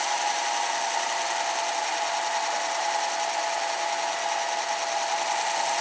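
Graham electric planter row drives running with a steady motor whine. The whine sags slightly in pitch through the middle and rises again near the end as the drives slow and then speed up to match a change in ground speed.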